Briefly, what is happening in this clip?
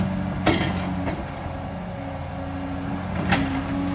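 Liebherr 946 crawler excavator working in brick and concrete rubble.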